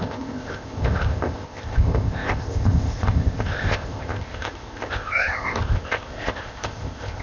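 Footsteps on a paved path at a walking pace, a sharp step landing about every two-thirds of a second, with wind rumbling on a hand-held phone's microphone. A short held vocal hum at the start.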